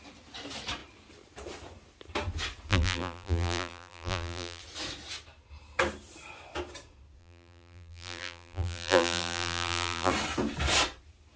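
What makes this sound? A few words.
drywall blade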